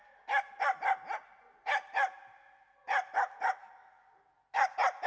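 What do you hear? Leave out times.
A dog barking in quick runs of two to four barks, with short pauses between runs; each run leaves a short echoing tail.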